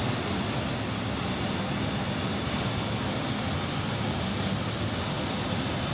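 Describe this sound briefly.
A 2000 Trumpf L3030 CO2 laser cutter cutting sheet metal, a steady loud hiss from the cutting-gas jet at the nozzle.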